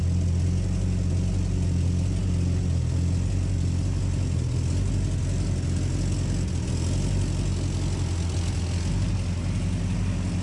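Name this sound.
car engine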